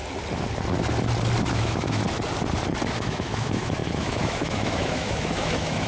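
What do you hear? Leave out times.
Small rocky stream rushing and splashing over stones in a steady wash.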